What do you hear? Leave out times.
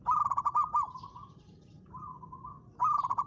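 Zebra dove (perkutut) cooing.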